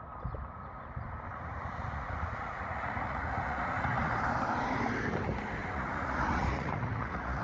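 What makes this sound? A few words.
siren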